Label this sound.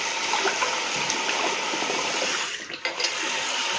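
water tap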